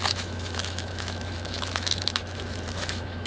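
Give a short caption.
Clear plastic and bubble wrap being torn, peeled and crinkled by hand from a boxed phone, with many sharp crackles and clicks. A steady low hum runs underneath.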